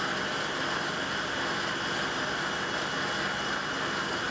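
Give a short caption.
Table saw running at speed, its blade spinning free between shoulder cuts on a crosscut sled, making a loud, steady, even noise.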